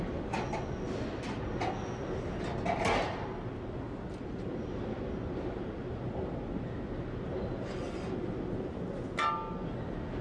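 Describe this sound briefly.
Steady low mechanical rumble.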